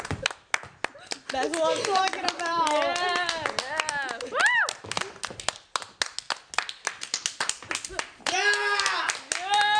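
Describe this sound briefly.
A small group of people clapping, fast and uneven.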